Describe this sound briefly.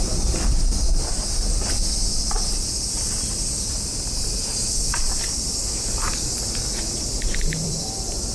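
Steady high-pitched insect chorus over a low rumble.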